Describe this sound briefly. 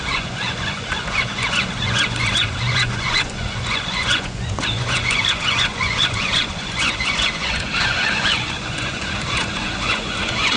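Birds chirping and calling over and over, with a low drone coming and going underneath.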